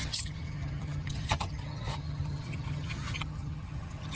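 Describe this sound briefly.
Close-up eating sounds: chewing fried food dipped in ranch.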